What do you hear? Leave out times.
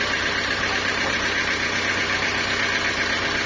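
Diesel engine driving a homemade sawmill, running steadily with a steady high whine over its low hum.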